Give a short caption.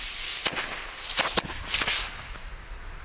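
A jumping jack firecracker (Knallfrosch) fizzing as it burns along the ground.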